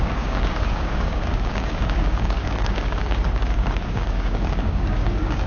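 Steady rain: a dense, continuous patter of drops with a low rumble underneath.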